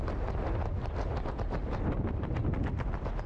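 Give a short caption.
Wind buffeting the helmet camera's microphone while descending under an open parachute.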